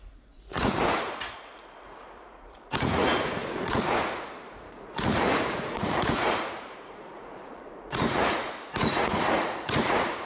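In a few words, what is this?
pistol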